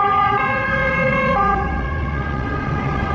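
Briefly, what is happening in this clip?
Emergency vehicle sirens. First a faint siren over traffic.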